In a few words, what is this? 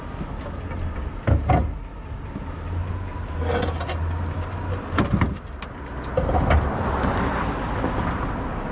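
roof tiles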